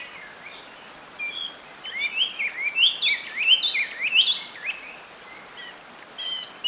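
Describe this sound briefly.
Birds singing.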